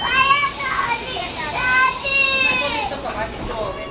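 A steady door-warning buzzer on a Taiwan Railway EMU800 commuter train cuts off just after the start as the doors slide shut. Over it a child's high voice calls out loudly several times, rising and falling in pitch.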